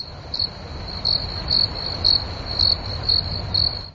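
Crickets chirping, a steady high trill pulsing about twice a second over a low background rumble. It starts and stops abruptly.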